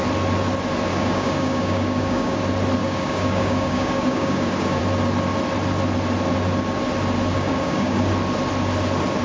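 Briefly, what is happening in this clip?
Sightseeing river boat's engine running steadily, heard on board: a low, unevenly pulsing drone with a steady hum over it.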